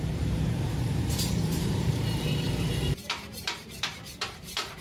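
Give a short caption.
Metal blade striking a flat iron griddle (tawa) as it chops kidneys and hearts for taka tak.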